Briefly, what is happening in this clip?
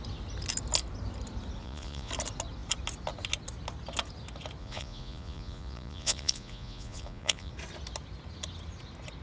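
Scattered light metallic clicks and clinks of ignition coils and their small bolts being set into place by hand on an engine, over a steady low rumble.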